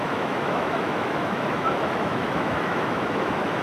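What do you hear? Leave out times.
Steady rushing of a fast mountain stream flowing over rocks, an even, unbroken noise.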